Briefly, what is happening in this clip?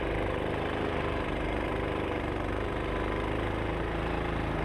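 Poulan Pro 24-inch 208cc two-stage snow thrower with a Briggs & Stratton single-cylinder engine, running steadily under load as it clears and throws snow.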